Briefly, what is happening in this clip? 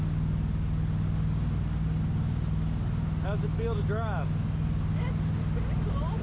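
A motorboat's twin engines running steadily under way, a constant low drone, with wind and water rushing past the hull.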